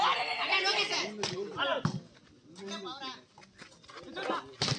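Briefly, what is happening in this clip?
Volleyball rally: sharp slaps of hands striking the ball about half a dozen times, amid players' shouts and calls.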